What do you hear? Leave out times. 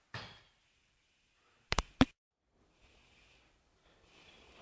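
BMX bike knocking and clattering on a concrete floor as it hops and lands.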